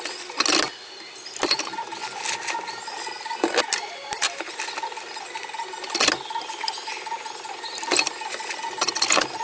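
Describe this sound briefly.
Stiff waterproof jacket fabric and seam tape crinkling and rustling as they are handled, in sharp crackles at irregular intervals over a faint steady hum.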